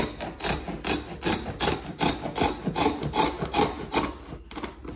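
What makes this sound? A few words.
carpet tool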